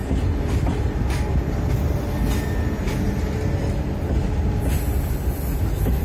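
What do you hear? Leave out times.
Passenger train coaches rolling past over the rails.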